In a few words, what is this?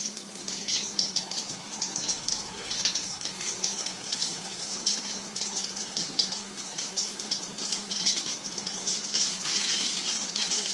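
frying food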